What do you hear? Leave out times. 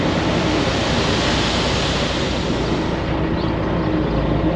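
Gravel sliding out of the raised box of a Kenworth T800 dump truck in a steady rush, with the truck's engine running underneath.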